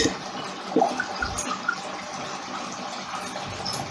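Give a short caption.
A few sharp clicks and taps from a fiber optic cleaver being handled as a fiber is loaded into it.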